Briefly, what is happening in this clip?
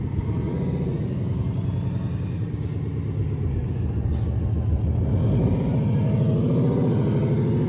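Simulated heavy V12 diesel truck engine sound from an ESP32 RC sound controller, played loud through a bookshelf loudspeaker on a model truck. It revs up and falls back several times as the throttle is worked, with a deep bass rumble under the engine note.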